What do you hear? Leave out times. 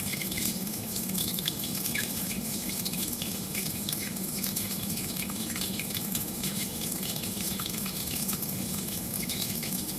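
Reef aquarium water trickling and dripping steadily, with many small drips and bubbles over a faint, steady low hum.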